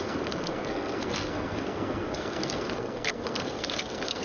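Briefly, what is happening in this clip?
Small wood fire of sticks and dry grass crackling over a steady hiss.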